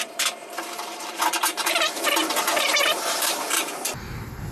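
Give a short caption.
Irregular small metallic clicks, taps and scrapes as tailgate latch bolts are handled and threaded in by hand.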